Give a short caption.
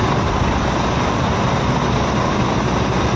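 Scania R450 Euro 6 tractor unit's 13-litre six-cylinder diesel idling steadily.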